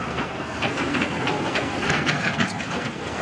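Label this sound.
dump truck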